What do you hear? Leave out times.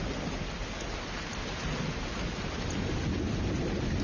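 Steady rain falling on shallow marsh water, with thunder rumbling low beneath it.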